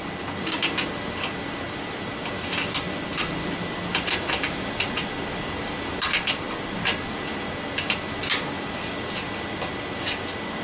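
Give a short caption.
Socket ratchet clicking in short bursts of a few clicks at a time, tightening the crank arm bolt onto the bicycle's bottom bracket axle.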